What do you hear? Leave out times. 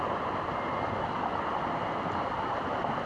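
Shallow natural hot-spring stream running, a steady wash of flowing water.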